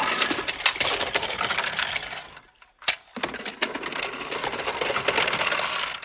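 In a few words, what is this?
plastic toys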